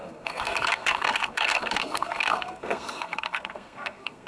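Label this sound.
toboggan sled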